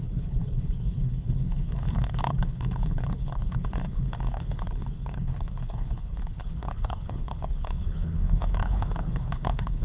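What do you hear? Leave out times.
Steady low rumble inside a car creeping along in traffic.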